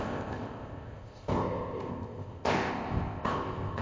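Badminton rackets striking a shuttlecock in a rally: four sharp hits, about a second or so apart, each followed by the echo of a large hall.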